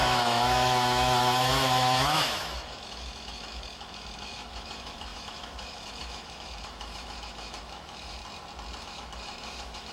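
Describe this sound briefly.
Two-stroke chainsaw running at full throttle as it cuts into a dead elm trunk, its pitch wavering up and down as the engine bogs and recovers in the cut.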